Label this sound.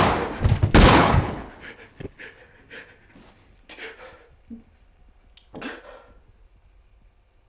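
gunshot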